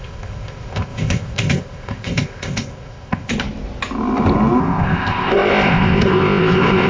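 Irregular light clicks, then the LG Direct Drive washing machine's drum motor starting up with a whine that rises in pitch as the drum gets going and holds steady from about two seconds later, as the drum turns the laundry in the wash cycle.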